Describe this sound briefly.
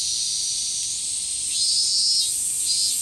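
Cicadas calling.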